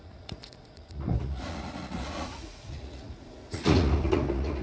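The sliding doors of a Hankyu Kyoto Line train opening at a station stop. A few light clicks come first, then a short hiss. About four seconds in there is a loud rush as the door leaves slide apart.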